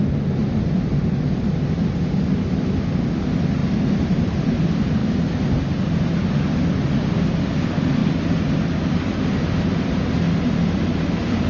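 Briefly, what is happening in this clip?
Harbour ferry's engine drone over the rush of water churned up in its wake.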